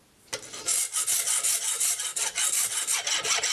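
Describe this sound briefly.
Hand file rasping over the steel of a reciprocating saw blade clamped in a vise, shaping it into a knife blade.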